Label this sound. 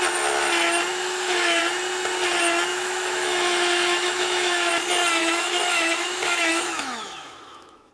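die grinder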